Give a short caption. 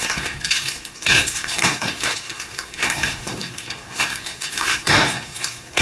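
Tissue paper and crinkly plush cat toys rustling and crackling as they are handled and pulled out of a cardboard box.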